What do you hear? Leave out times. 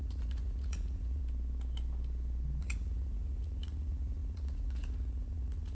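Computer keyboard keys being tapped in short, irregular clicks as numbers are typed in.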